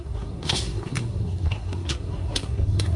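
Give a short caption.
Close-up mouth sounds of a person chewing a mouthful of biryani rice and lamb.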